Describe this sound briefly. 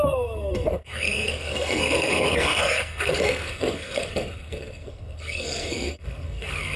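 Radio-controlled car driving and skidding over grass and dirt, its tyres scrubbing over the ground.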